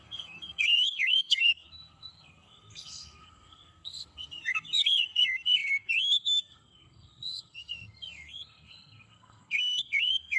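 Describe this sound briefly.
Male Oriental magpie-robin (kacer) singing.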